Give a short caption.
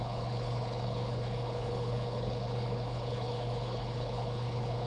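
Steady motor hum with a faint even hiss from running airbrushing equipment.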